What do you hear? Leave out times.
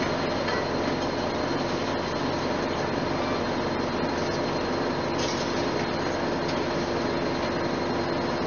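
Inside the cabin of a 1996 NovaBUS RTS transit bus, its Detroit Diesel Series 50 four-cylinder diesel running steadily with a droning hum.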